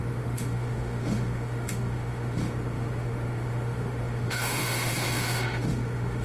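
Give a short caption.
Slurpee machine barrel refilling.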